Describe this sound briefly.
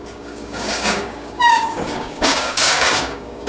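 Off-camera handling noises.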